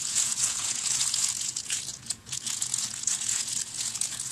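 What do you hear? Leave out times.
Clear plastic bags of plastic miniatures crinkling and rustling as they are handled and pulled out of a box, a continuous crackly rustle.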